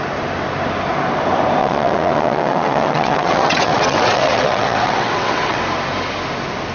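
A car passing on a wet road, its tyres hissing, swelling about halfway through and then fading away. A few short, sharp clicks near the middle.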